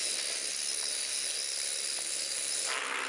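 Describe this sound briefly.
Long lines of plastic dominoes toppling one after another in a dense, continuous clatter.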